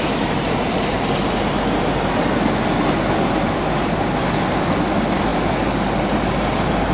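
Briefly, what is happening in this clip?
Floodwater rushing and splashing against the front of a vehicle as it drives through deep water, over a steady low hum.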